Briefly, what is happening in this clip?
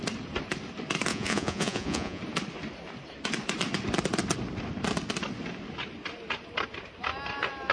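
Fireworks display: aerial shells bursting in a continuous barrage, many bangs in quick succession over a steady low rumble.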